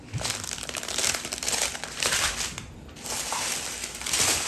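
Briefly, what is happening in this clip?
Thin plastic bags of diamond-painting drills crinkling as a strip of them is handled and laid out, in three or so rustling spells.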